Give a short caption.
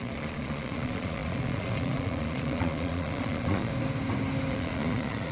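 Sumitomo crawler excavator's diesel engine running steadily while the machine digs and moves laterite, with a few short knocks of the bucket on rock.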